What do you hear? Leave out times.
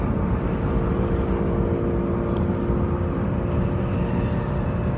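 Interior running noise of a Transperth B-series electric multiple unit (Bombardier/Downer) at speed: a steady rumble of wheels on rails with faint whining tones from the traction drive that drift slowly upward.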